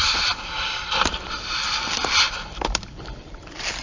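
Footsteps crunching and rustling through dry fallen leaves on a slope, uneven in rhythm, with a few sharp clicks mixed in.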